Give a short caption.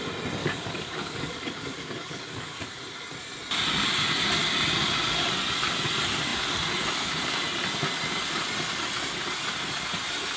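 Motorised LEGO trains running on plastic track: a steady whirring hiss of motors and wheels.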